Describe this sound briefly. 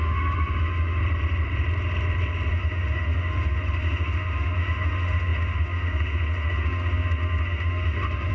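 Yamaha motorcycle running at road speed: a steady deep engine drone mixed with wind noise.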